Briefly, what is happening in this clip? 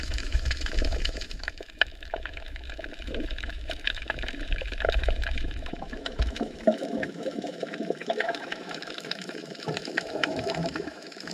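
Water splashing and sloshing continuously.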